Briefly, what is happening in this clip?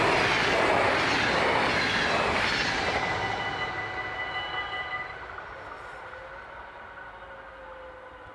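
Level-crossing warning bells ringing steadily.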